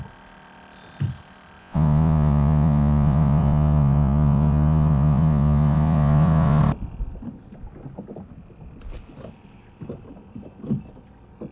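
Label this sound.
water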